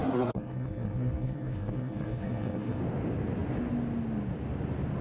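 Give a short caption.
Passenger RIB speedboat's engines running at high speed, with the rush of its hull and spray over the water.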